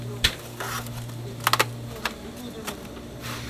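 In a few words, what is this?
plastic container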